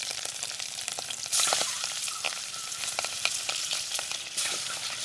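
Peeled boiled eggs frying in hot oil in a metal pan: a steady sizzle with crackling and spitting, surging louder about one and a half seconds in and briefly again near the end as more eggs go into the oil.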